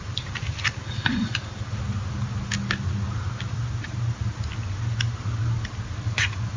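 Pages of a sticker pad being lifted and flipped: faint, irregular crisp paper clicks and rustles, over a low steady hum.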